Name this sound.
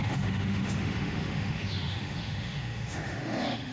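bird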